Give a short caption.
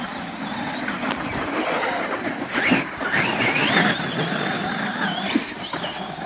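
Three Traxxas X-Maxx 8S electric RC monster trucks driving in slushy snow: their brushless motors whine as they speed up and back off, with tyres churning through the snow.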